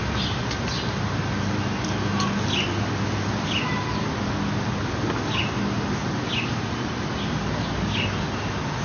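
A bird calling with short, falling chirps about once a second, over a steady low hum.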